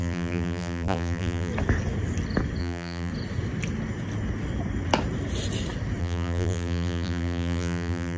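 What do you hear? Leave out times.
People eating noodles by hand from steel plates, heard as faint chewing and slurping with scattered light clicks and taps.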